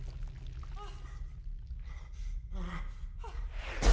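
Film soundtrack: a steady low sci-fi hum under a few short gasps and breaths from the actors, most of them in the second half.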